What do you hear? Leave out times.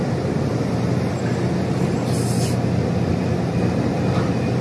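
Semi-truck diesel engine running steadily as the tractor-trailer backs up, with a few short air hisses.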